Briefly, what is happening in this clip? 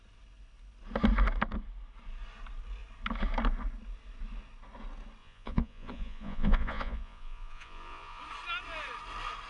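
Off-road motorcycle engines running in the distance over a steady low rumble.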